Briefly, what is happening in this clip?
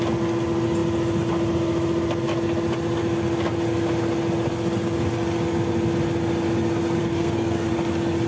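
Outrigger fishing boat's engine running steadily under way: a constant drone with one strong steady hum, over the rush of water and wind.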